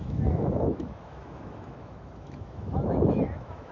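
Wind rushing over the microphone of the swinging Slingshot ride capsule, coming in two loud swells about two and a half seconds apart as it swings through the air.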